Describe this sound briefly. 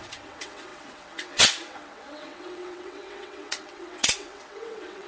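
Hand tools and small wiring parts being handled and set down on a workbench: a few sharp clacks.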